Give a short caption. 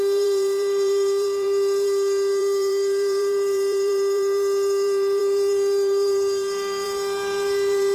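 STL-10 three-horn outdoor tornado warning siren sounding a steady, unwavering tone during a test. The tone holds one pitch throughout.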